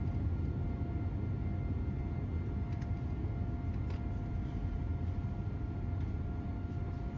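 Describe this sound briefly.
Cabin noise of a Boeing 787-9 airliner: a steady, loud low rumble with a faint whine.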